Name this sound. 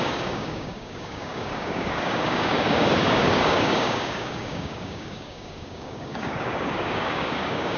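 ocean waves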